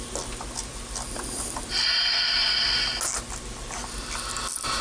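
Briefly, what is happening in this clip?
HO scale Bowser locomotive chassis running on test track over a dead spot on keep-alive power, with a faint mechanical whir.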